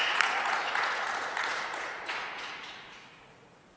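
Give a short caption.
Audience applauding, with long high cheers over the clapping.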